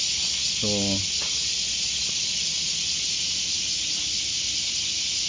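A steady, high-pitched hiss that neither rises nor falls, with one short spoken word about half a second in.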